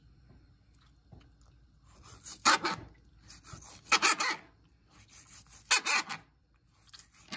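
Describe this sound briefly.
Kitchen knife sawing through raw chicken breast and scraping on a glass cutting board.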